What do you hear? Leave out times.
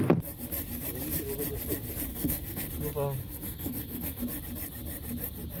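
Hand pruning saw cutting through a fallen log for firewood.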